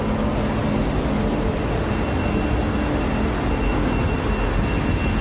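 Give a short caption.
The Algoma Innovator's engine and machinery running steadily at full sea speed: a loud, constant drone with a steady low hum and a deep rumble underneath.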